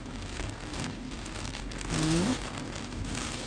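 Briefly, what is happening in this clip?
Clear plastic bag crinkling and rustling as it is handled.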